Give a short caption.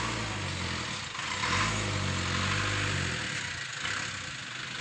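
Vehicle engines running at low revs, heard from inside a slow-moving car.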